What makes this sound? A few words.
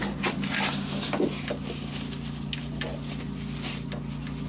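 lathe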